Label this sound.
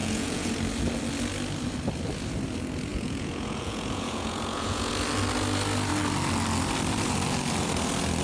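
go-kart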